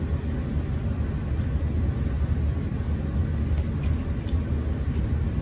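A steady low rumble of background noise, with a few faint crackles and ticks of crushed ice as red shiso juice is poured over it in a glass.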